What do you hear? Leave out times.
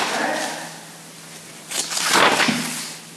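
Scattered handling noises off-camera.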